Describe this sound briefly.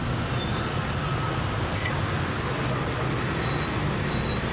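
Steady street traffic noise with a low hum, broken by a few sharp knocks of a cleaver striking a wooden chopping block as roast pork is chopped.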